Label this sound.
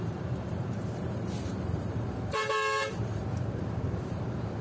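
bus horn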